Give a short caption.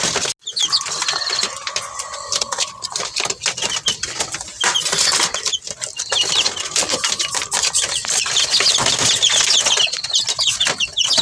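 A brood of 17-day-old frizzle and regular chicks peeping continuously, many high, short chirps overlapping.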